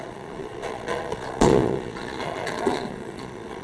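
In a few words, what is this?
bowling ball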